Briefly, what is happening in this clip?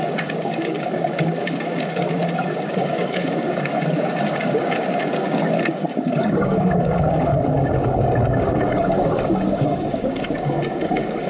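Muffled underwater noise: a steady, dull rushing rumble with faint scattered clicks.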